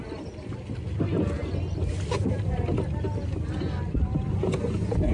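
Sounds aboard a coxed quad scull manoeuvring at the start: a few sharp knocks from the boat and sculls over water and a low steady hum, with faint voices in the background.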